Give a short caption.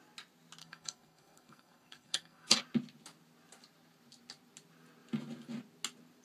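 Small plastic Lego bricks clicking and knocking as they are pressed onto a Lego plate by hand: irregular sharp clicks.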